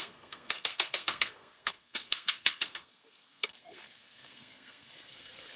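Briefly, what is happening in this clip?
Claw hammer striking a wooden block held against a pine frame's top rail, tapping the joint into place.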